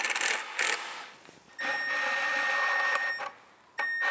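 Milwaukee cordless impact driver driving pocket screws into wood trim, in short runs. It starts with rapid hammering, gives a brief burst just before a second in, then runs with a steady whine for about a second and a half from about two seconds in, and ends with a short burst near the end.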